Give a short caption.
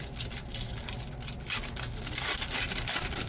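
Foil wrapper of a football trading card pack being torn open by hand, crinkling.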